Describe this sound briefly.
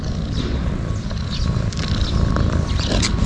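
Brown tabby-and-white cat purring steadily, a low, fast rumble close to the microphone, as a hand strokes its head.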